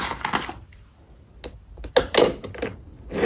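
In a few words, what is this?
toy car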